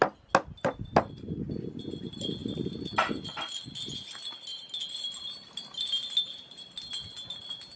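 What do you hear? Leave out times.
Hammer driving a nail into old cedar shingle boards.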